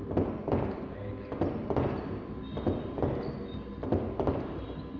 otterlo, houtkampweg, kröller-müller museum
in the museum, peopple moving, dutchg voices, a machine sculpture
international soundmap : social ambiences/ listen to the people in & outdoor topographic field recordings